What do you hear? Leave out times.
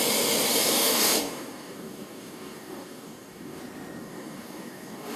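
Electric-fan avalanche airbag (JetForce type) inflating.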